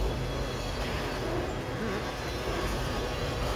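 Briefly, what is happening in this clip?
Freight train of autorack cars rolling steadily past at close range: a continuous low rumble of steel wheels on rail.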